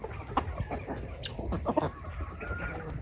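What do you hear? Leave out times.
Domestic hens clucking: scattered short calls.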